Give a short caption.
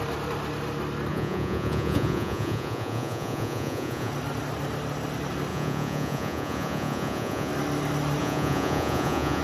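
1978 Polaris Cobra 440's two-stroke twin engine idling steadily with its exhaust fitted, which the owner says sounds a lot better.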